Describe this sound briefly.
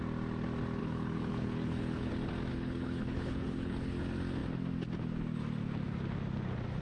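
Onboard sound of a rental go-kart's small petrol engine at racing speed, its note climbing along the straights and dropping sharply as the kart slows for corners, several times over.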